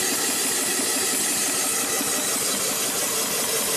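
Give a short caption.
Small single-cylinder steam engine (1.87-inch bore, 2-inch stroke) running fast on steam from its vertical boiler, a rapid exhaust chuff under a loud steam hiss. It starts abruptly as the steam is let in.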